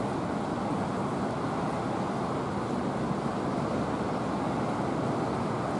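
Steady rushing of water flowing and churning through a fish-hatchery rearing tank.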